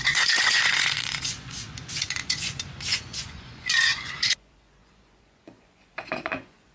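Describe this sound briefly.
Aerosol spray-paint can being shaken, the metal mixing ball rattling against the can in quick repeated bursts.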